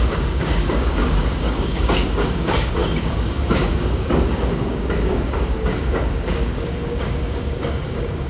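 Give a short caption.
R62A subway cars running on elevated steel track: a heavy rumble with the wheels clacking over rail joints.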